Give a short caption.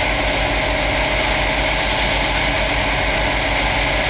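Fire engine's engine running steadily at a constant speed, powering the pump that feeds the hose lines.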